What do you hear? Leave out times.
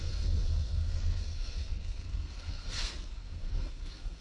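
Motorcycle engine running with a steady low rumble.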